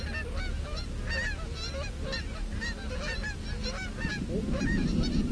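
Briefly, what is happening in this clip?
A flock of Canada geese honking, many overlapping calls throughout as the flock approaches.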